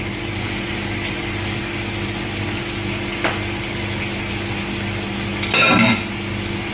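Spiced cauliflower and potato sizzling softly in an open frying pan as its glass lid is lifted off, over a steady low hum. A light click comes about three seconds in, and a short, loud clatter of cookware about five and a half seconds in.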